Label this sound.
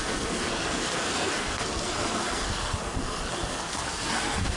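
ocean waves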